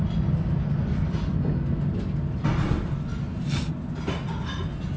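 Steady low rumble of restaurant room noise, with a couple of short, noisy sounds about two and a half and three and a half seconds in.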